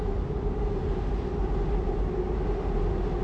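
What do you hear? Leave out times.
A Seoul Metro Line 2 train crossing Jamsil Railway Bridge.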